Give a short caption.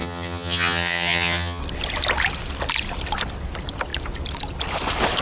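Choppy lake water lapping and sloshing against a camera held at the water's surface, with irregular small splashes and a steady low rumble of wind on the microphone.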